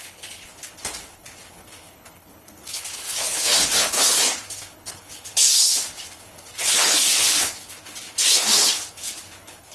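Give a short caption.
Protective paper backing being peeled off clear acrylic parts.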